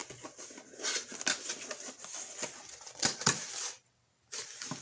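Small cardboard box being opened and handled by hand: a run of short clicks, taps and scrapes from the cardboard and the packaging inside, with a brief pause about four seconds in.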